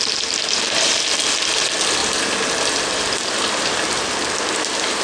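Chopped onions sizzling in hot oil in a steel pressure cooker: a steady hiss, loudest at first and fading toward the end.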